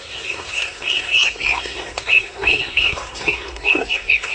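Chicks peeping: many short, high chirps, several a second, with no let-up.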